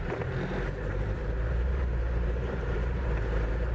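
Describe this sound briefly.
4x4 truck's engine and drivetrain heard from inside the cab while driving slowly along a muddy trail.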